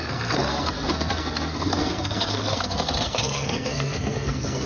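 A motor running steadily with a low hum, with scattered light clicks and scrapes over it.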